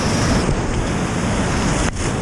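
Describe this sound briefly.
Rushing whitewater of a river rapid, with wind buffeting the microphone.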